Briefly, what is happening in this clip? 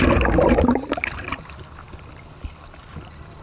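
Scuba diver breathing through a regulator underwater.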